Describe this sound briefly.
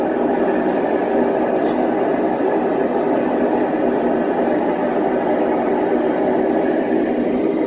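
A running machine's steady whirring rush, even and unbroken.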